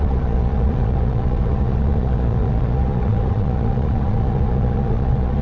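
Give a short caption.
Steady drone of a Grumman American AA-5's single piston engine and propeller, held at reduced power on final approach to land.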